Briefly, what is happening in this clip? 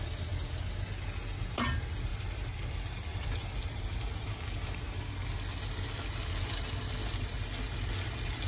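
Raw chicken drumsticks frying in a pan of curry masala whose oil has separated, being turned with a wooden spatula: a steady sizzle with stirring.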